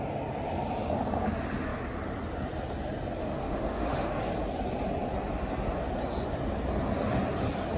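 Steady street traffic dominated by a hybrid-electric city transit bus running as it pulls through an intersection, with a car passing close by near the end.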